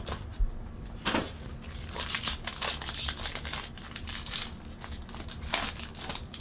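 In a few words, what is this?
foil wrapper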